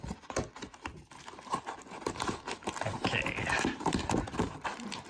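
Cardboard box and wrapped trading-card packs being handled: scattered taps and knocks with crinkling of the pack wrappers.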